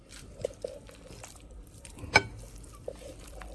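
A spoon stirring and folding potato salad with mayonnaise in a bowl: soft wet stirring sounds with a few light clicks, and one sharp knock about two seconds in.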